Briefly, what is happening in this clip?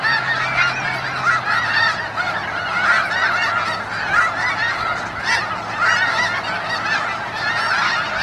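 A dense chorus of many waterfowl calling at once, steady and unbroken, over a faint low hum.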